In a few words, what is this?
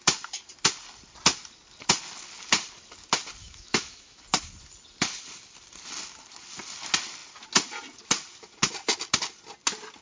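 plastic sack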